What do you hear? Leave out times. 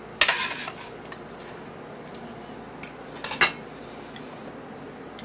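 Cooking chopsticks clicking and clattering against a metal pot and a ceramic plate as pieces of simmered fish head are lifted across. Scattered sharp clicks, often in pairs.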